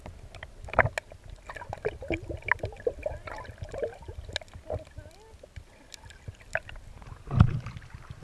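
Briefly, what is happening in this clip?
Muffled water sound picked up by an underwater action camera while snorkeling.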